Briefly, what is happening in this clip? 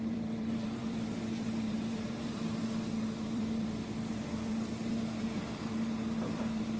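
Steady hum of a small motor with a constant low tone.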